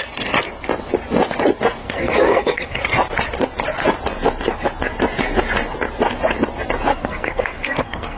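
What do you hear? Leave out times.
Close-miked wet chewing and lip smacking while eating raw red shrimp sashimi: a dense, irregular run of small sticky clicks and squelches.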